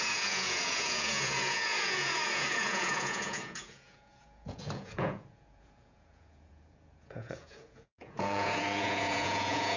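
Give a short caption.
A cordless drill gives a quick rattle of clicks as it drives into a stop block on the saw fence.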